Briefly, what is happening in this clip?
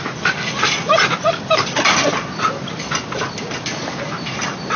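Siberian husky giving short whines and yips, mixed with clicking and rattling of the wire-mesh fence as it scrabbles and climbs.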